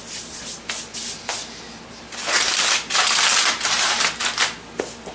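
Aluminum foil crinkling as it is crumpled and pressed into shape by hand: a few scattered crackles, then a denser stretch of crinkling lasting about two seconds from around the middle.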